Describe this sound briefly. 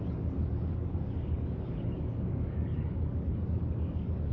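Steady low rumble of a large container ship under way close by, its engine droning without change, with a few faint high chirps over it.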